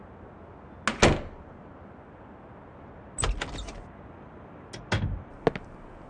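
Scattered short knocks and clicks: two knocks about half a second in, a small clatter of clicks in the middle, then light, sharp ticks near the end from fingers tapping a tablet computer in its stand.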